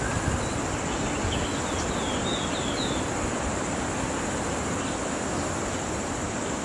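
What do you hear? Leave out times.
Field ambience: a steady high insect drone.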